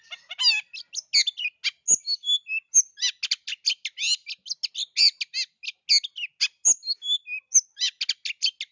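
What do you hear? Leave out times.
Long-tailed shrike singing.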